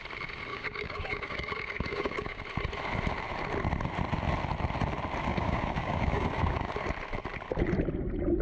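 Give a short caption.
Waterfall crashing down close by, water pouring and splashing onto the microphone in a steady hiss.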